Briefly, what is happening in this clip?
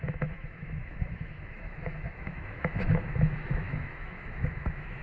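Shallow water sloshing around a gill net being worked by hand, with irregular small splashes and knocks.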